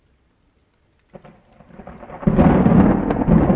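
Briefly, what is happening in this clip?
Thunderstorm.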